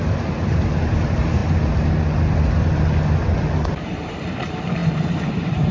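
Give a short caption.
Motorboat engines running as boats pass, a low drone that swells and fades several times, over the wash of water and wind on the microphone.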